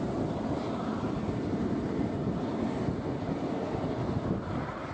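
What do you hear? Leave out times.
Steady running noise of a passenger train hauled by NSWGR AD60 Garratt steam locomotive 6029 under way, heard from a carriage window: the locomotive working and the wheels on the rails, mixed with wind on the microphone.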